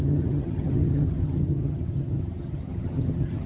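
Thunder rumbling low and rolling, in several swells, during a thunderstorm with rain.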